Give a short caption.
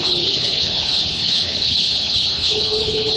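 Hundreds of young chicks peeping together: a dense, steady, high-pitched chorus with no pauses.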